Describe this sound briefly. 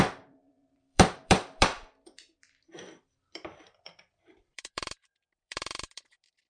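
Hammer and punch tapping on the steel shell of a riveted mower deck sheave, knocking out the drilled-down rivets: irregular sharp metallic taps and clinks, often two or three in quick succession, with loose metal pieces rattling between them.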